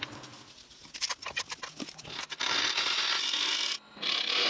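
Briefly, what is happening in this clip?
A turning gouge cutting a spinning wood blank on a wood lathe.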